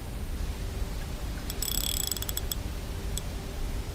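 Spinning reel on an ultralight rod being cranked during a jig retrieve: a quick run of small mechanical clicks about two seconds in, then a single click, over a low wind rumble on the microphone.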